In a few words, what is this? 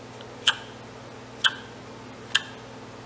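strut bearing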